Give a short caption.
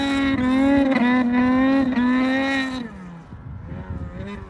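Two-stroke mountain snowmobile engine revving hard in repeated surges, its pitch climbing and dipping as the sled carves through deep powder.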